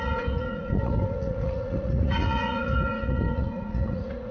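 A bell struck three times, about two and a half seconds apart, each stroke ringing on with several overtones. Wind rumbles on the microphone underneath.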